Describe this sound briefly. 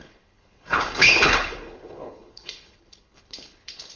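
Metal knocks and clanks from an engine being worked out of a car's engine bay.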